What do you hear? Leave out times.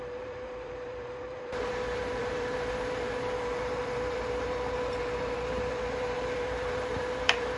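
Induction cooktop running with a steady electric hum.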